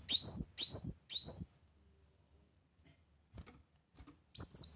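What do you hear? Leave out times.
Kolibri muncang sunbird singing in seven bursts of rapid, high-pitched chirps.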